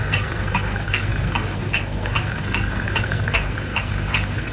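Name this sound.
ticking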